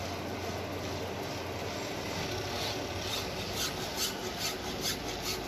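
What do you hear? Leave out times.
A metal lathe runs steadily, spinning an electric mixer's motor rotor shaft.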